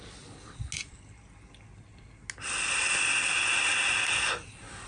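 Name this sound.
vaping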